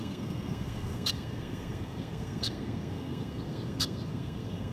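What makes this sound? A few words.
bird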